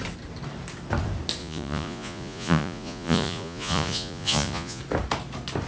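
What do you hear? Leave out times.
Footsteps on bare wooden floorboards.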